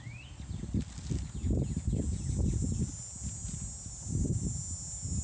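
Gusty wind buffeting the microphone in irregular low rumbles. A steady high insect buzz comes in about half a second in and holds.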